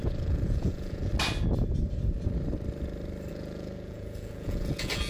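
An engine running steadily, with a few sharp knocks over it: near the start, about a second in, and again near the end.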